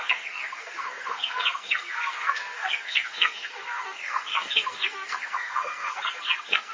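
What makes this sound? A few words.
chicken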